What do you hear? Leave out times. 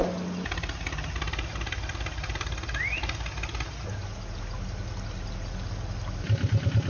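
Engine running at idle.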